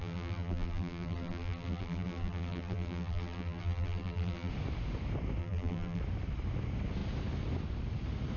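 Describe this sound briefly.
Steady wind noise buffeting the microphone, an even rushing sound with a heavy low rumble and no breaks.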